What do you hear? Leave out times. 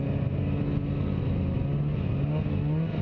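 Arctic Cat Jag 440 snowmobile's two-stroke engine running under way. The engine note climbs and drops with the throttle several times.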